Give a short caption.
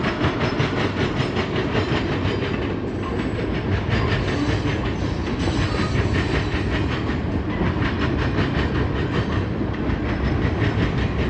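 Cars of a passing freight train rolling by: a steady loud rumble with a fast clatter of wheels over the rails.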